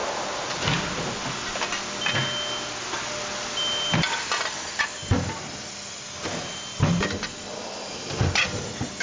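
Metal clanking as aluminium frying-pan bodies and perforated metal base discs are handled and set up at a press, a sharp knock every second or two over a steady machine hiss, with a few short high tones.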